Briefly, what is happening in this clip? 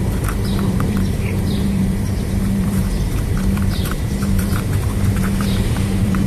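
A cat crunching dry kibble, short runs of crisp clicking chews with pauses between them. Birds chirp now and then, over a steady low hum.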